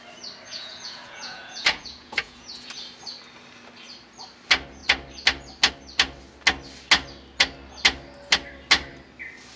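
A car's rear stabilizer bar shaken by hand, knocking sharply in its mounting: two single knocks, then a steady run of about eleven knocks, roughly two and a half a second. The knocking is the sign of a stabilizer gone loose from age and wear, one cause of the rattling from the rear of the car. Birds chirp faintly underneath.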